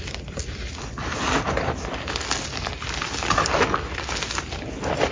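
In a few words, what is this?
gym chalk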